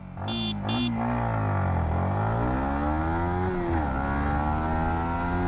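A few short horn beeps signal the start. Then the Yamaha MT15 V2.0's 155 cc single-cylinder engine revs hard in a full-throttle launch from standstill. Its pitch climbs steadily and drops at upshifts about one and a half and three and a half seconds in.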